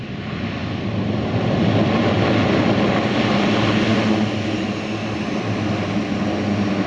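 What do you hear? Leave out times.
Airbus A400M Atlas's four TP400 turboprops and eight-bladed propellers running as the aircraft taxis.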